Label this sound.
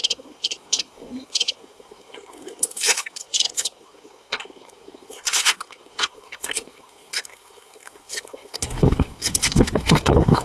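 welding torch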